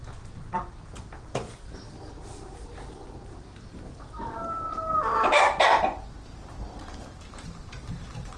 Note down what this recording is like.
WLD, Maybury State Park chicken coop